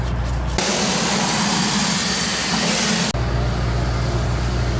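Steady low mechanical hum of a self-serve car wash bay. About a second in, a sharp click gives way to an even hiss for about two and a half seconds, then the hum returns.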